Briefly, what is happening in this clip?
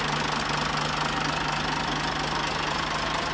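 Nissan inline six-cylinder diesel engine running steadily.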